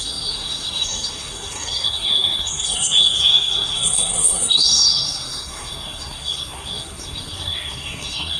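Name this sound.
bird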